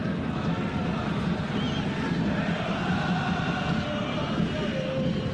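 Football stadium crowd noise: a steady, dense wash of many voices that holds at one level throughout.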